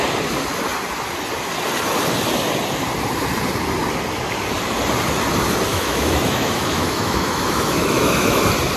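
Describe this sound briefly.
Small sea waves breaking close by and washing up and back over the sand at the water's edge.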